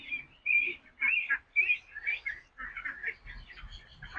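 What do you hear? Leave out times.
Birds chirping and calling in a busy, overlapping chatter.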